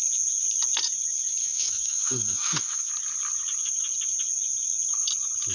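Steady high-pitched chorus of night insects, with a few sharp clicks on top.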